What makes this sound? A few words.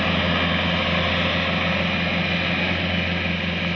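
track loader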